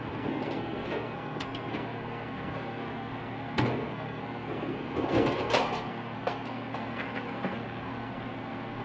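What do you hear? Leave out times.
Peterbilt 320 garbage truck's diesel engine idling with sharp metal bangs as a trash can is tipped into the McNeilus rear loader's hopper.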